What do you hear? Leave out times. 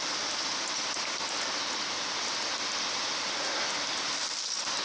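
Steady patter of light rain.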